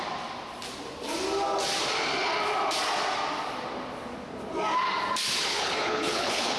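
Kendo sparring: bamboo shinai cracking on armour and stamping feet thudding on the floor, a dozen or so sharp hits, over shouted kiai from many fencers. It all echoes in a large gymnasium.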